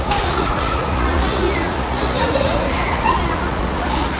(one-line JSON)
{"title": "berlin wall of sound-heidkampgraben. j.dickens 020909", "latitude": "52.47", "longitude": "13.48", "altitude": "37", "timezone": "Europe/Berlin"}